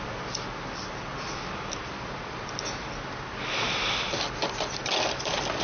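Small metal tools and parts clicking and clattering as a hand picks through a plastic tool tray, with a single click about half a second in and a run of clicks in the last two seconds, the loudest near the end.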